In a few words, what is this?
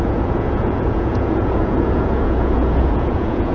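car crash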